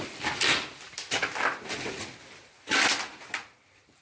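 Footsteps scuffing and crunching on a gritty, debris-covered concrete floor as people move carefully through a dark corridor, with two louder scrapes, one about half a second in and one about three seconds in.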